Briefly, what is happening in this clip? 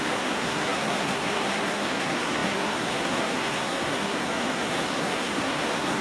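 Water pouring over a stone river weir: a loud, steady rush of falling water.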